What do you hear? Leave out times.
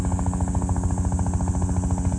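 Bell 505 Jet Ranger X helicopter, with its Safran Arrius turboshaft, flying toward the listener.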